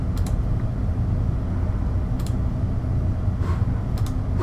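Four scattered, sharp clicks from a computer mouse and keyboard during desktop work, over a low steady room hum.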